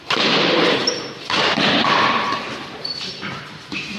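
Badminton rally on an indoor court: two loud racket strikes on the shuttlecock about a second apart, each ringing out in the hall, followed by a few short high squeaks of court shoes on the floor.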